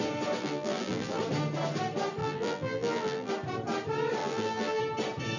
Viana do Castelo, Portugal - Orchestra
Orchestra in Viana Do Castello, Portugal, iPhone 5S
20 August 2016